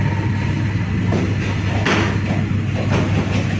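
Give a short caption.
Steady hum of the gym's wall fans with sparring strikes landing as a few sharp slaps on padded protective gear.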